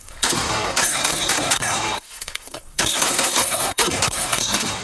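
Rapid gunfire in two quick strings of many shots, the first starting about half a second in and the second about three seconds in. Steel target plates ring between the shots.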